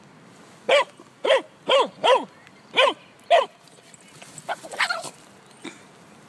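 Young dog play-barking six times in quick succession, each bark short and falling in pitch, while crouched in a play bow inviting a chase. A few fainter, shorter noises follow about four and a half seconds in.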